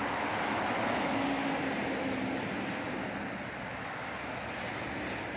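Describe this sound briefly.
Highway traffic passing.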